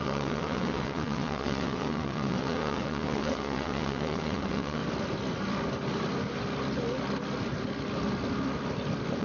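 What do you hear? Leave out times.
Motorboat engine running steadily under way, with the rush of water from the wake.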